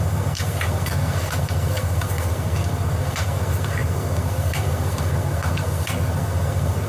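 Light, irregular clicks from a corded hair iron clamping and sliding on hair, about ten over a few seconds, the sharpest near the middle, over a faint steady low hum.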